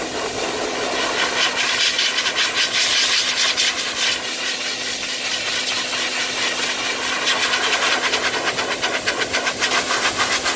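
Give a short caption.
Dog grooming blower (high-velocity pet dryer) blasting air into a wet Great Pyrenees' coat to blow the water out: a steady motor hum under a rushing hiss that swells and fades repeatedly as the nozzle moves over the dog.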